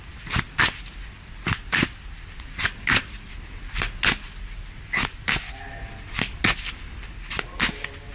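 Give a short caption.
Tarot deck being shuffled by hand.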